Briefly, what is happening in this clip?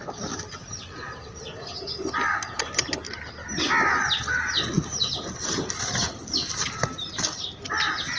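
Birds chirping in rapid, short, high notes, on and off, with rustling as the rabbits move and are handled in the grass.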